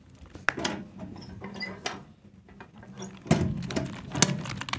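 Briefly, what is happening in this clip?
A string of office sounds: keyboard typing and clicking, knocks and thunks, and scratching or tearing of paper.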